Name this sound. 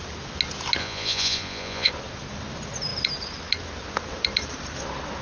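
Geiger counter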